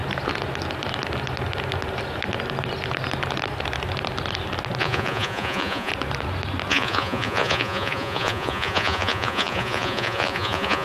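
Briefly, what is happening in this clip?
Raindrops falling, with many irregular sharp taps and patters over a steady hiss of rain.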